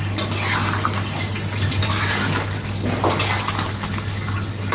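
Long metal spoon stirring chunks of eggplant and potato in a wok of curry broth, the liquid sloshing, with a few light clinks of the spoon against the pan.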